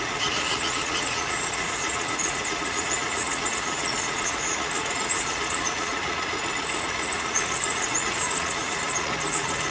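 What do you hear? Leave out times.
Small motor of a model vessel running steadily: a constant whine of several high tones over a hiss, with a low hum that wavers slightly.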